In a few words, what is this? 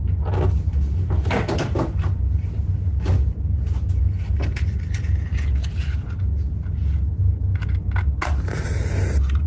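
match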